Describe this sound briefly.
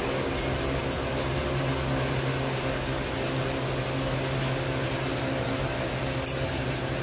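A toothbrush scrubbing a gold ring in soapy water, giving faint scratchy ticks over a steady low hum.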